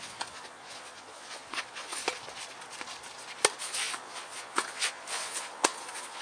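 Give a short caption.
Footsteps scuffing on a clay tennis court, with short sharp knocks of a tennis ball bouncing and being struck by a racket.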